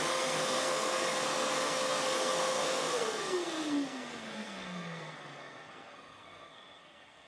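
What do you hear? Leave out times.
VAX Rapide Ultra 2 (V90-RU-P) carpet washer's suction motor running with a loud, steady whine.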